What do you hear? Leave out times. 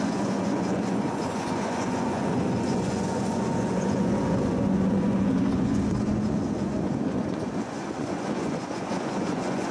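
Tram running along a city street, heard from on board: a steady rumble of steel wheels on rails and running gear, with a faint whine that slowly shifts in pitch.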